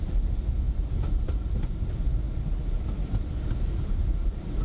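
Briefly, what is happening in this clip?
Steam-hauled passenger train heard from an open carriage window: wheels clattering over the rails with a steady running rumble.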